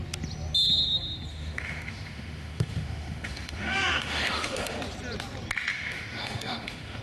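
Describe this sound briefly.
Outdoor football pitch sound: players' shouts and calls.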